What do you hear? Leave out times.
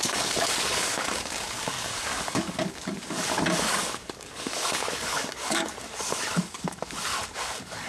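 Scattered knocks and crackles as damp kindling is fed into a small steel wood-burning tent stove and starts to catch, with the metal stove door being handled.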